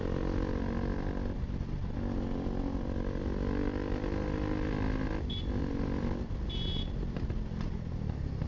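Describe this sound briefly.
Bajaj Pulsar NS200's single-cylinder engine through a loud exhaust, running under way with its note wavering and dipping briefly a few times as the throttle changes.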